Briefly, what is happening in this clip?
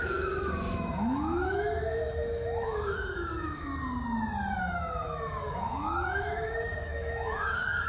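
Police sirens wailing, several slow rising-and-falling sweeps overlapping at different pitches.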